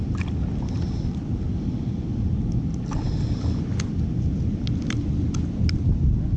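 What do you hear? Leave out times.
Wind buffeting the microphone as a steady low rumble, with a scattering of light, sharp clicks as fishing pliers and a lip gripper are handled.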